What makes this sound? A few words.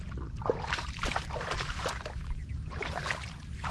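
water splashing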